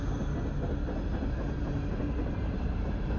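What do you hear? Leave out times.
Covered hopper cars of a passing freight train rolling by close at hand: a steady, loud noise of steel wheels running on the rails.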